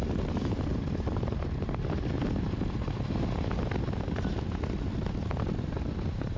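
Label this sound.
electric motorcycle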